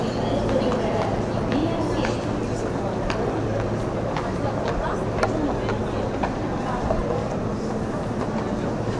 Sants Estació interior
Inside the hall of the train station. Lots of people uses this station for regional, national and international journeys everyday.
19 January 2011, ~14:00